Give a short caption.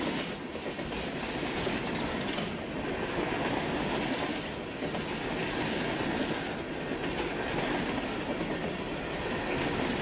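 Union Pacific coal train's hopper cars rolling past close by: a steady loud rumble and clatter of steel wheels on rail, with clicks as the wheels cross rail joints.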